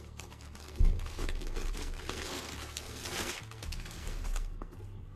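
A thump about a second in, then rustling of plastic wrapping and packing paper with light metallic clinking, as a chain shoulder strap is lifted out of a cardboard box.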